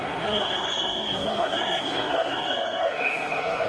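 Wrestling referees' whistles blown in a large sports hall. A long steady blast starts about half a second in and is followed by two more at slightly lower pitches, over background voices.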